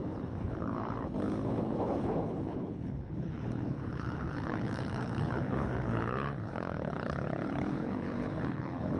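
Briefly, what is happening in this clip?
Motocross bike's engine heard close up from the bike itself, revving up and falling off again and again as the rider works the throttle and gears at race pace.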